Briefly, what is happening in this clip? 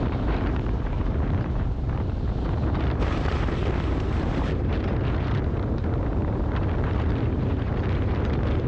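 Honda X-ADV 750 motorcycle being ridden at highway speed: a steady, heavy rush of wind with the engine's drone underneath.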